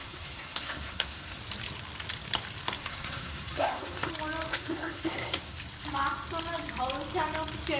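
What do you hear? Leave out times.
Pomfret steaks shallow-frying in hot oil in a pan, sizzling with a steady crackle of small pops.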